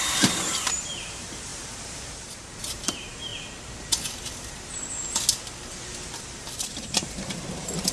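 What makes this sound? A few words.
tin snips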